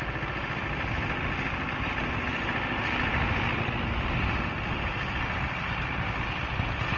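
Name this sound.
tractor engine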